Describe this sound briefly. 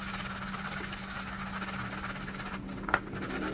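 Toothbrush bristles scrubbing small metal speedometer parts, including a small gear, in a tray of cleaning liquid: faint, intermittent brushing with scattered sharp clicks as parts are handled. A steady low hum runs underneath.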